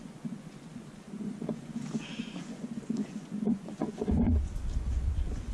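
Footsteps and scuffs on a gritty concrete floor, with a cluster of louder knocks about three and a half seconds in, the loudest moment, followed by a low rumble.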